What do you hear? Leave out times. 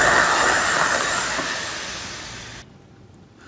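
Steady hissing in two spells.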